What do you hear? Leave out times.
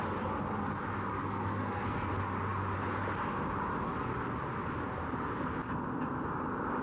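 Steady road traffic noise.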